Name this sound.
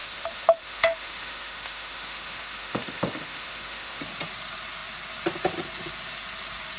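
frying pan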